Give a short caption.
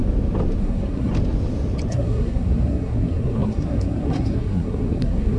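A steady low rumble with a few sharp clicks here and there.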